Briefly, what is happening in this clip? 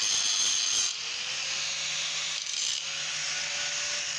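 Electric angle grinder running and grinding into a cracked steel pipe post, cutting a groove along the crack so the weld will take.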